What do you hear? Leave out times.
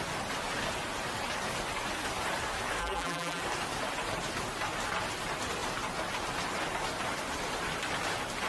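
Steady rain falling, with sharper single drop hits standing out now and then.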